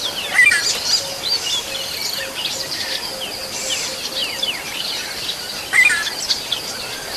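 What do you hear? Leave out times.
Wild birds chirping and singing.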